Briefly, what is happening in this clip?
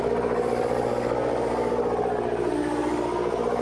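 Fishing boat's engine running steadily, a constant drone of several held tones.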